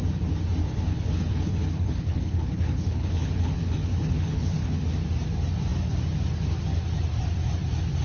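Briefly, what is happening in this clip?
Pickup truck engine idling with a steady low rumble.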